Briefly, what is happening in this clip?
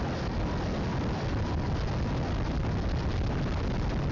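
Fire department boat under way: a loud, steady rush of wind on the phone's microphone mixed with the boat's engine and water noise, unchanging throughout.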